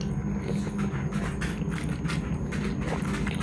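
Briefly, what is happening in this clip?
A person chewing food with the mouth close to the microphone.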